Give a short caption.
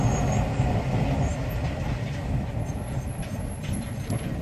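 Vehicle engine and tyres on an unpaved road, heard from inside the cabin.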